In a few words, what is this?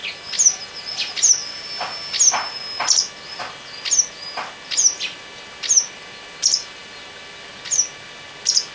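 bird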